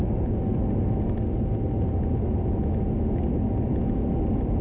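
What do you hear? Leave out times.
An Airbus A321neo's landing roll heard from inside the cabin: a loud, steady rumble of the aircraft running fast along the runway.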